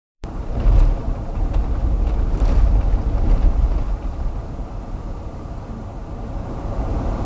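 A car driving along an open road, heard from inside the cabin: a steady low rumble of engine and tyres that cuts in suddenly about half a second in.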